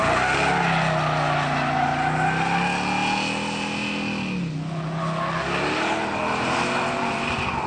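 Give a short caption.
Ford 351 Windsor small-block V8 in a New Edge Mustang drifting: the engine revs up and down again and again while the rear tires squeal.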